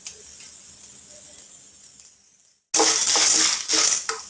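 Dry popcorn kernels rattling and scraping against a non-stick kadai as a wooden spatula stirs them through hot oil, in several strokes that start suddenly about three seconds in. Before that there is only a faint hiss with a tick or two.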